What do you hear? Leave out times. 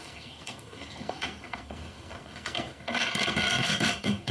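Intermittent clicks, taps and light metallic clatter of hand work fitting a turn-signal indicator to a motorcycle's tail frame: small parts, wires and a hand tool being handled.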